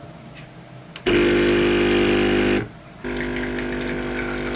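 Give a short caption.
De'Longhi espresso machine's pump humming while it pulls a shot.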